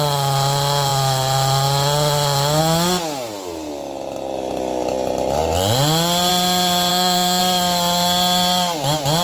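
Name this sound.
chainsaw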